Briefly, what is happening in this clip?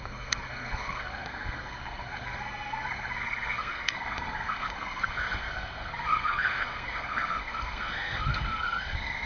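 Traxxas Summit RC truck's electric motor whining as it drives through shallow creek water, its pitch wavering up and down with the throttle. A few sharp clicks sound along the way.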